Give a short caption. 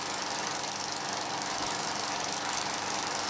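Steady mechanical running noise with a hiss, even in level throughout.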